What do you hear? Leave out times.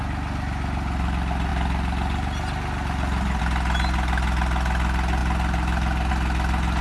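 New Holland 3630 tractor's three-cylinder diesel engine running under load as the tractor reverses. Its low engine note rises and eases several times as the throttle changes.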